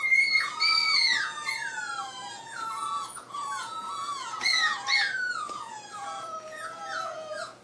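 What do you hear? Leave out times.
Nova Scotia duck tolling retriever puppy whining and whimpering.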